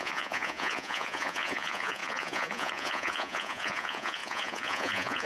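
A small group of people applauding: many overlapping hand claps, keeping on at an even level.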